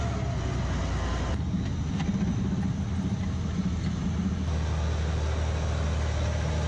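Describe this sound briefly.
Engine and tracks of a two-section articulated tracked carrier driving past at speed.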